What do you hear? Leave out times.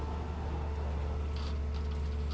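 Caterpillar E200B hydraulic excavator working: its diesel engine runs steadily with a low hum, and the hydraulics whine at several pitches that shift as it digs and swings.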